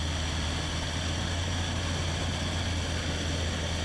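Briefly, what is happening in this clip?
Boat motor running steadily, an even low drone that holds the same pitch throughout.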